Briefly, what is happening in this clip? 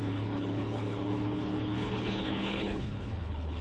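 Silverado truck engine idling with a steady low rumble, heard from inside the cab.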